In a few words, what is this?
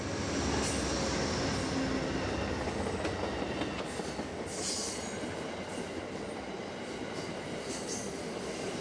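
passenger train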